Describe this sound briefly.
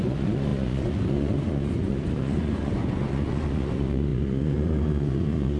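A pack of motorcycles (dirt bikes, supermotos and minibikes) running and revving together as they pull away, many engine notes rising and overlapping.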